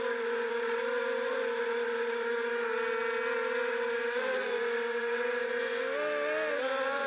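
FPV quadcopter's electric motors and propellers whining, heard from the onboard camera. The pitch holds steady, then wavers up and down from about four and a half seconds in.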